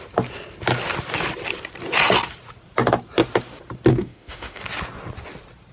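Handling noise: a quilted cloth rustles as it is moved and folded on a table, with a quick run of sharp clicks and knocks about halfway through as fidget spinners are handled and set down on the tabletop.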